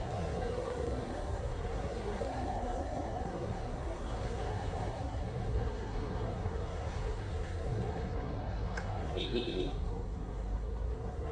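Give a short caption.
Steady street noise while riding a BMX bike through city traffic.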